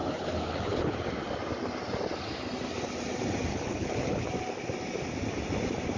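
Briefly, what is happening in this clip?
Diesel engines of farm tractors and an excavator running steadily.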